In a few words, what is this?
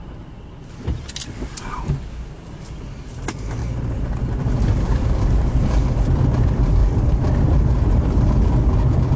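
car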